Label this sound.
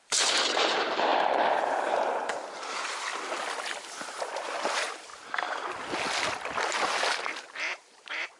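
shotgun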